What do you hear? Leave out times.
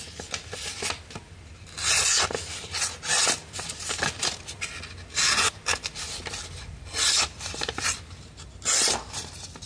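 Boker Arbolito Héroe knife blade slicing through a sheet of paper in about a dozen short, irregularly spaced strokes, each a quick hiss of cut paper: a paper-slicing test of the edge.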